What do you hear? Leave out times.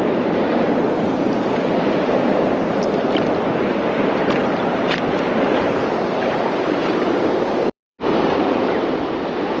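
Choppy sea water sloshing and lapping around a small boat, with wind buffeting the microphone.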